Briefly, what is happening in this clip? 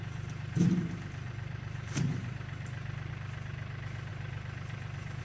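A farm machine's engine running steadily.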